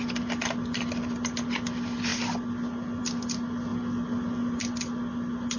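Light handling noises of a small plastic skincare bottle and its packaging: scattered clicks and taps, with a short rustle about two and a half seconds in, over a steady low hum.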